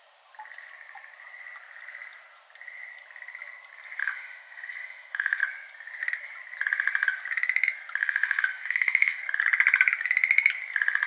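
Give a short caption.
A chorus of Schlegel's green tree frogs calling: short trilled calls, one after another.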